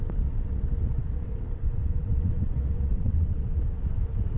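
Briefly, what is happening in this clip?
Loud, steady wind buffeting the microphone of a camera on a moving bicycle, a constant low rumble.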